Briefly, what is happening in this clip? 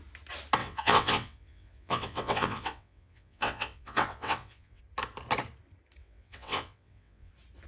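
Desk items being handled and set down on a hard desktop: irregular clicks, taps and knocks.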